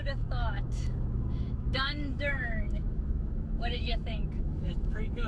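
Steady low road and engine rumble inside a moving vehicle's cab on the highway, with short stretches of voices over it.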